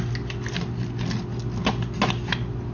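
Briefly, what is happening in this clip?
Pizza cutter wheel cutting scone dough in a metal sheet pan, giving a few scattered sharp clicks and knocks as it meets and is lifted from the pan. A steady low hum runs underneath.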